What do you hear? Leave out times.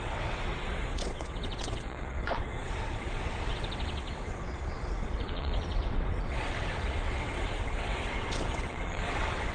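Steady workshop background noise, with a few light clicks and some short, high chirping trills.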